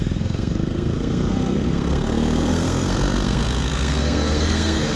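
Motorcycle engine accelerating as the bike pulls away and gains speed, rising in pitch with a break about halfway through, over steady road and wind noise.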